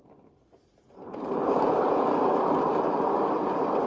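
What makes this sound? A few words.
turntable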